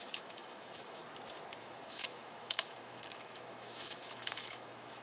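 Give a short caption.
Hands handling a plastic Transformers toy: scattered small clicks and scrapes of plastic parts as the wings are unfolded and moved into place.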